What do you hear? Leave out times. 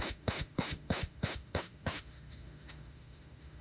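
A hand-held 150-grit nail file rasps back and forth across hard building gel on a fingernail, filing the gel off.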